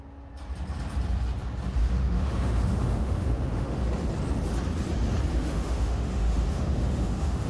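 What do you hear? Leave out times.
Front-loading garbage truck running at a steady idle.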